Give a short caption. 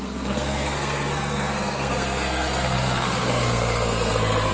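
Mahindra Arjun 605 4×4 tractor's diesel engine working under load as it hauls a loaded trailer over soft dirt. Its pitch shifts up and down, with several brief louder surges of revving.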